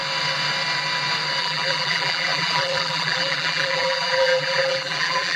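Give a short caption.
Klutch 3 x 4 inch benchtop metal-cutting band saw with its 1 1/3 HP motor, running steadily and sawing dry through a 3 x 1.25 inch aluminum bar. The motor and blade make a loud, even whine with steady high tones.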